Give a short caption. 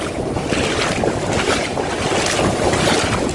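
Waves breaking and splashing against a rocky reef edge, a steady wash of surf, with wind buffeting the microphone.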